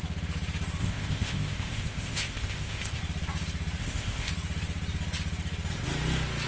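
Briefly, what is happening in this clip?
A small motorcycle engine starts up and idles with a steady, fast low pulse.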